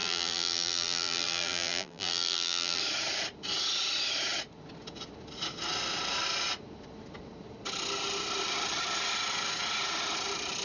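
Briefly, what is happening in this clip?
Lathe gouge cutting a spinning Afghan pine blank on a Laguna Revo 18|36 wood lathe: a steady scraping hiss as shavings come off, broken off abruptly for a moment several times.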